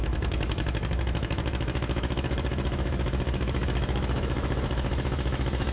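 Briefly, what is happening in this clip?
A heavy engine idling steadily.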